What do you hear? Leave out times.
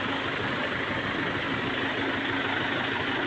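Tractor engine running steadily as it wades through floodwater.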